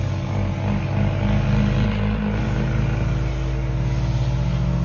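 Motorized garden sprayer running steadily: its pump motor hums with a hiss of fine mist from the wand nozzle as it sprays vegetable plants.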